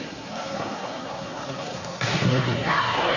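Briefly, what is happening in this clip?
Volleyball rally in a school gym.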